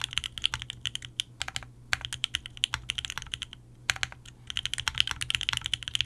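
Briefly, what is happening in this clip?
Continuous typing on a Leaf65 65% mechanical keyboard with lubed OP Black switches, an FR4 plate, case foam and CRP keycaps: a fast, even stream of keystroke clacks, broken by a few brief pauses.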